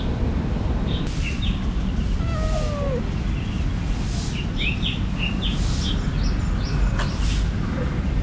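Domestic cat giving one short meow that falls in pitch, about two and a half seconds in. Small birds chirp briefly throughout over a steady low background noise.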